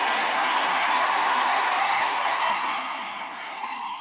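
A large church congregation shouting together in response to the call for the loudest amen. The mass of voices holds steady, then dies away over the last second and a half.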